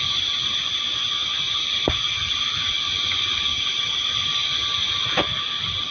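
A faint, steady, high-pitched insect chorus in forest, with one sharp click about one and a half seconds in and a fainter click near the end.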